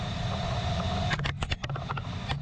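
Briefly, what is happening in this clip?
DN Solutions DVF 8000T mill-turn machine turning a large 4140 steel workpiece dry, with an indexable insert taking a roughing cut: a steady low running sound of the spinning part and machine. Irregular sharp ticks of steel chips striking the machine enclosure run through it.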